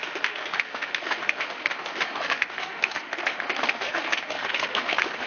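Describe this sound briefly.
A crowd applauding, many people clapping steadily and continuously.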